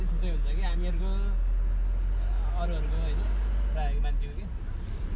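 Low rumble of a moving vehicle under people talking; the rumble drops off suddenly about four seconds in.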